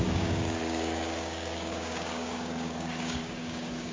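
Single-engine light bush plane's propeller engine droning at full power as it takes off and climbs away, the sound steadily fading as it recedes.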